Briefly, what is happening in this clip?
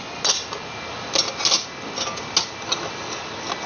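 TIG tack welding.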